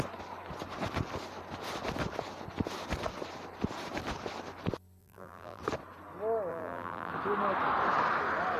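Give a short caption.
Cars passing on a street, heard through a played-back recording: a swell of tyre and engine noise rises and fades, with faint voices and scattered clicks.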